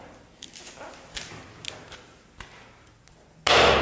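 A few light clicks and taps from laminate planks, then one loud thump near the end as a fist strikes down on a 5G click-lock laminate plank to snap its end joint shut.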